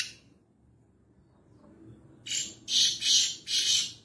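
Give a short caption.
Black francolin (Kala Teetar) calling.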